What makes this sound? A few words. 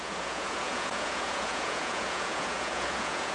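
noise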